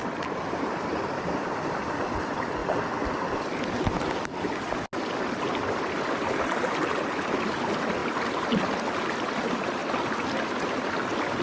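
Shallow, rocky mountain stream running over stones: a steady rush of flowing water, briefly cutting out about five seconds in.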